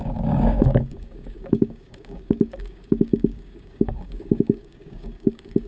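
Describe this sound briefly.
Underwater handling noise picked up by a camera mounted on a speargun: a string of sharp knocks and clicks.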